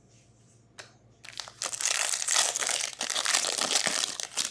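Plastic wrapper of a Bowman's Best baseball card pack being crinkled and torn open by hand: a single click about a second in, then about three seconds of dense, irregular crackling.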